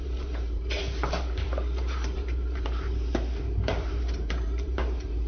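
A spoon stirring thick mole sauce in a stainless steel pan, with a few light clicks and scrapes of the spoon against the pan, over a steady low hum.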